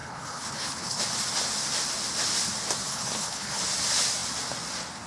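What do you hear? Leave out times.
Dry leaves rustling as they pour and are shaken out of a plastic bag, with the bag itself crinkling, over a steady rumble of wind on the microphone.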